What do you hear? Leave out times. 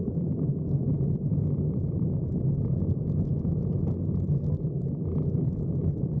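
Subaru rally car's flat-four engine running hard, heard from inside the cabin as a steady loud drone, with gravel ticking and pinging against the car's underside throughout.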